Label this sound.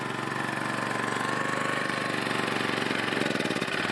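generator engine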